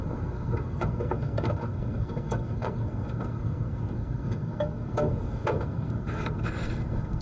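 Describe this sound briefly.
Scattered clicks and taps of hands working wires and terminals inside an air-conditioner condenser's electrical panel, over a steady low background rumble.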